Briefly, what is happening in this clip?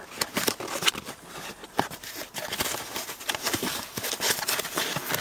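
A cardboard box being opened and foam packing wrap being pulled from around a new shift knob: irregular rustling and crinkling with small clicks and scrapes.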